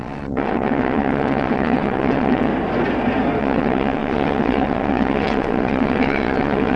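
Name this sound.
machinery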